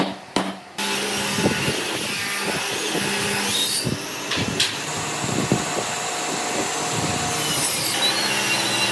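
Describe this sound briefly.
Hammer blows on hardwood joints, the frame's parts being driven together.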